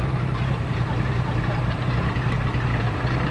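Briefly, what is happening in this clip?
Car engine running with a deep, steady exhaust rumble that slowly grows a little louder, a sound likened to a tornado.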